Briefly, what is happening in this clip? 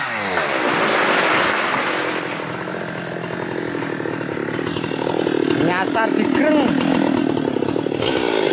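Husqvarna 390 XP two-stroke chainsaw.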